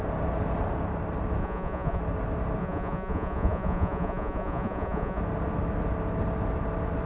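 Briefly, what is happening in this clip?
Car driving at a steady speed: a continuous hum of engine and tyre noise with steady engine tones that drift slightly in pitch.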